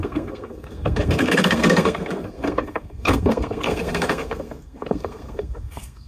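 Rapid mechanical rattling: a fast run of clicks in two bursts of about a second and a half each, the first one louder.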